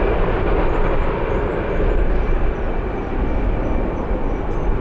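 Jet aircraft engines running, a loud steady rush with a faint high whine.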